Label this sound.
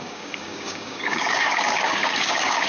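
water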